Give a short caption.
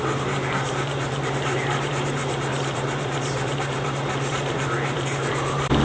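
Carbon pencil scratching on cotton drawing paper while filling in solid black shading, over a steady low hum.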